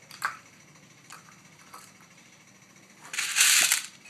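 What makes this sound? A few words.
popcorn kernels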